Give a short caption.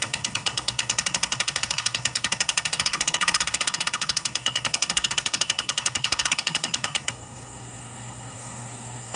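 Ratchet clicking from the spring motor of a 1910s Paillard clockwork fan as its crank is turned to wind it.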